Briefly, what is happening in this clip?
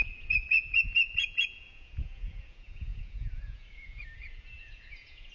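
Wild birds calling in the forest around an osprey nest, a species the uploader could not identify. Rapid high chirping notes come in bursts.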